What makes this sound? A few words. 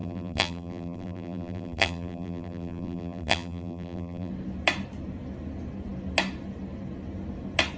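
metronome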